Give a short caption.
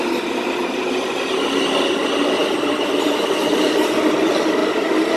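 R160 subway train accelerating out of the station: a rumble of wheels on rail with a whine of several tones rising slowly in pitch, growing louder as the cars speed past.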